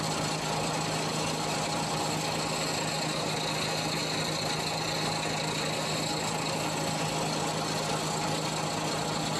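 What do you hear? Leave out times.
The engine driving an old circular sawmill, sounding like a truck engine, runs steadily at idle.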